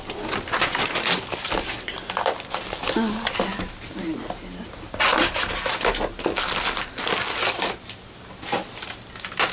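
Trading-card pack wrappers being torn open and crinkled by hand, an irregular run of crackling and rustling with a few louder crinkles.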